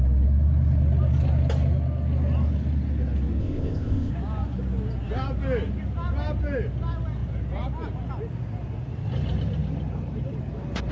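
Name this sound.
car engine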